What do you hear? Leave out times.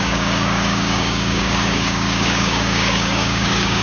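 Pressure washer spraying: a loud hiss of the water jet over a steady engine hum.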